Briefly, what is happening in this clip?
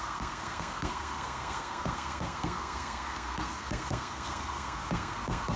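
Fingertips tapping quickly on a pool brick: many short, sharp taps coming in uneven runs and patterns.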